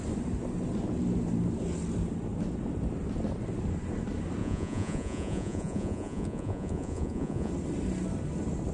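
Steady rush of wind over the microphone mixed with the hiss of tyres on wet asphalt, from a road bike rolling downhill on a rain-soaked road.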